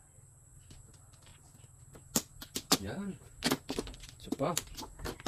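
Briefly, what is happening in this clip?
Plastic mahjong tiles clacking as players draw, discard and set them on the table: many sharp, irregular clicks.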